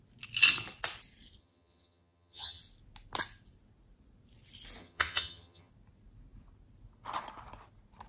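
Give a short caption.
Hands handling small plastic toys and containers over a glass dish of slime: a string of separate short rustles, clicks and rattles, among them toppings tipped out of a plastic cup onto the slime.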